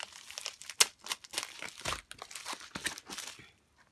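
Plastic packaging of diamond painting kits crinkling as the packets are handled and moved. There is a sharp tap about a second in and a dull thump around two seconds. The rustling stops shortly before the end.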